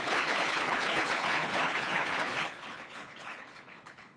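Audience applauding, dense at first and then dying away over the last two seconds.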